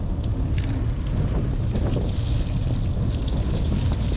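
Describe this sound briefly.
Wind buffeting the microphone of a camera on a moving bicycle, a steady low rumble, over the hiss of knobby tyres rolling on wet asphalt.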